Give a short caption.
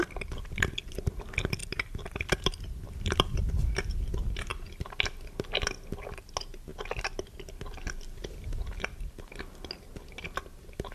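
Wet, spitty mouth sounds made right at the microphone.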